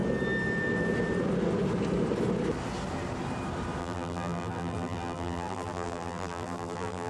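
Car engine running, loud for the first few seconds and then dropping suddenly to a steadier, quieter rumble.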